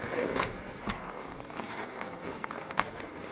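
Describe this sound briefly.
Snow boots crunching and scuffing over packed snow and broken ice in irregular footsteps.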